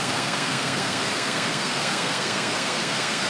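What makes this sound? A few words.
water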